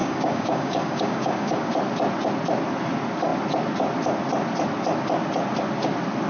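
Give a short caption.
Misono chef's knife slicing a cucumber into thin strips on a plastic cutting board.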